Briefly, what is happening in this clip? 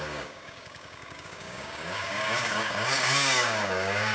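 Enduro dirt bike engine under load as the bike climbs a steep trail, its revs rising and falling with the rider's throttle.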